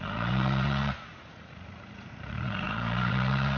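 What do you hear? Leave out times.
Nissan Patrol 4x4 bogged in mud, its engine revved hard in about five bursts.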